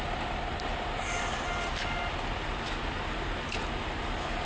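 Steady low rumble of an idling vehicle engine, with a faint steady hum and a few light clicks.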